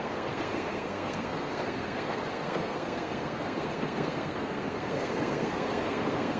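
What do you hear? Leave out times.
Steady wash of sea water and wind buffeting the microphone.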